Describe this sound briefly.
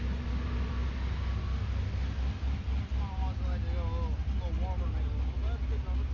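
C6 Corvette's V8 idling steadily on a chassis dyno between pulls, a low even rumble. People talk faintly over it.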